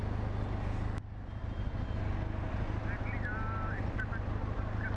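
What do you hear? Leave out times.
Benelli TRK 502X's parallel-twin engine idling as a steady low rumble, with road traffic passing.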